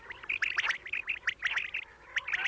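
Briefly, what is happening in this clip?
Common quail calling.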